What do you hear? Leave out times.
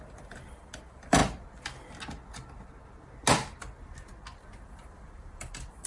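Hard plastic housing of an Autel MaxiPRO MP808 scan tablet being handled and taken apart on a table: irregular sharp clicks and knocks as the case is worked open and its halves are separated and set down.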